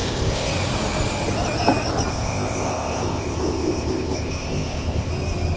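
Battery-powered ride-on toy Jeep's electric drive motors whining steadily as it drives away, on a battery that is not fully charged, with a single knock about two seconds in.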